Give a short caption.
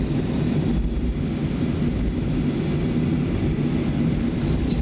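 Cabin noise of a Boeing 737-300 moving on the ground after landing: its CFM56 engines running at low thrust, a steady drone with a low hum under rushing air noise.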